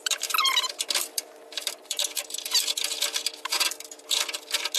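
A metal hand tool scraping and picking along the steel edge channel of a VW Type 2 bus door, digging out old residue. It makes irregular clicks and scratches with a few short squeaks.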